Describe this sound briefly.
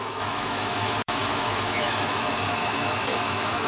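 Workshop dust extractor (cyclone vacuum) running steadily.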